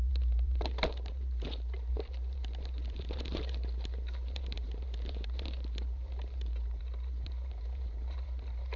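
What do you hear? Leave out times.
Ride noise picked up by a seatpost-mounted camera on a cyclocross bike rolling over dirt and grass trail: a steady low wind-and-vibration rumble with scattered knocks and rattles over bumps.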